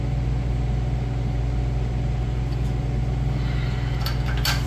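A steady low machine hum, with a few metal clinks about four seconds in, the loudest a single sharp clink, as a stainless V-band clamp and flange are handled and fitted onto a turbo outlet.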